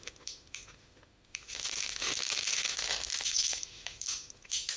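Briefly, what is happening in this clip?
Plastic ice cream wrapper crinkling as it is handled close to the microphone, in two bouts.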